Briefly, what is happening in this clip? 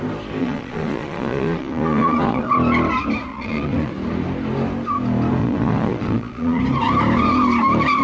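A car doing donuts: its engine revs hard while the rear tyres squeal and skid on the pavement.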